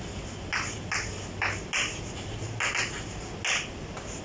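Chalk tapping and striking a chalkboard while writing: about eight short, sharp clicks at an uneven pace, the loudest near the end.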